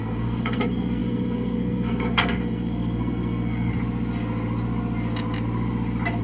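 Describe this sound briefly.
JCB 3DX backhoe loader's diesel engine running steadily under load as the backhoe digs and dumps soil.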